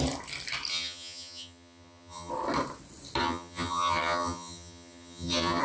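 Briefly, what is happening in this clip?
A metal spoon stirring rice in water in a glass bowl, scraping and clinking against the glass in a string of short strokes.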